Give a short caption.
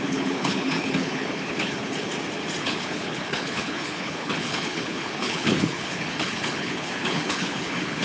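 Freight train of ČD Cargo hopper wagons rolling past, the wheels clicking steadily over the rail joints with an occasional light squeal.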